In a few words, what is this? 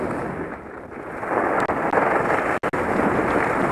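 wind noise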